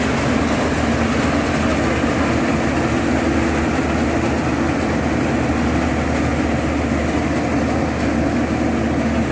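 WORLD crawler rice combine harvester running steadily under load as it cuts and threshes rice, its engine and threshing machinery giving a continuous, even drone.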